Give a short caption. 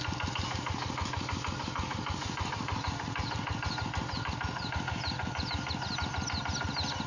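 Kubota RT120 single-cylinder diesel engine of a two-wheel walking tractor running steadily under way, with rapid, even firing pulses.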